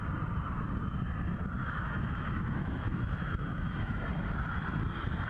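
F-22 Raptor's twin jet engines heard in flight: steady jet noise with a deep rumble and a faint high whine above it.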